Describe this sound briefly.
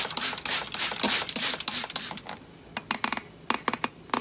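Hand-held trigger spray bottle misting a vivarium.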